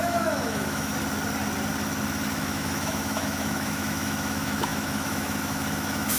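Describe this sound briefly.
Bottle flame-treating machine running: a steady motor hum and whine from its conveyor and spinning bottle holders over the hiss of its gas burners.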